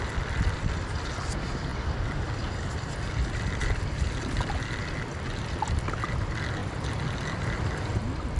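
Wind buffeting the microphone outdoors, a steady low rumble with small gusty swells in level.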